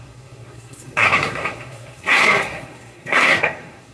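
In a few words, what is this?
steel utensils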